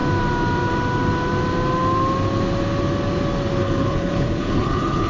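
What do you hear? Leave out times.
Inside a glider cockpit in flight: a steady rush of airflow over the canopy under an audio variometer's continuous tone, which drifts slowly up and down in pitch as the rate of climb or sink changes.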